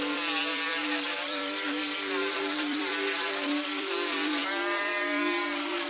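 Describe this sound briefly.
Cordless drill running under load against charred wood, its motor whine rising and falling in pitch over a steady grinding hiss from the bit in the charcoal.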